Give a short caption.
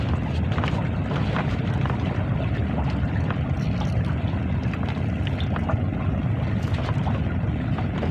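Steady low rumble of wind and sea, even throughout, with a few faint clicks.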